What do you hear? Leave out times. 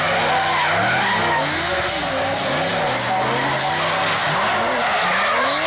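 Two drift cars, a Nissan 200SX and a BMW E46, sliding in tandem. Their engines rev up and down again and again over a steady hiss of spinning, smoking tyres.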